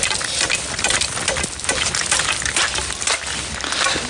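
Thin natural ice, only two or three centimetres thick, being broken through and crunching: a run of sharp, irregular cracks and ticks with loose shards. The ice is too thin to be safe.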